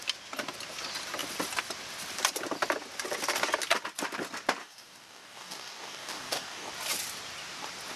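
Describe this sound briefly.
Dry firewood sticks clattering and rustling as they are pulled from a woodpile and gathered up by hand.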